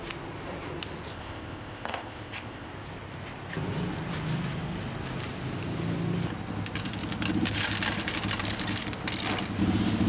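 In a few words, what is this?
plastic containers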